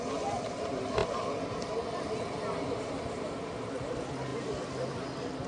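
Indistinct chatter of spectators over a steady outdoor background, with a single sharp click about a second in.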